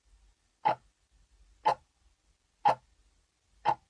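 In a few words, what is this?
clock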